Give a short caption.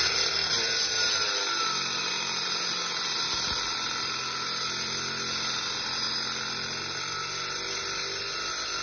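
Angle grinder with a cut-off wheel running steadily as it cuts through the metal casing of a small compressor, its whine wavering in pitch as the wheel bites into the cut.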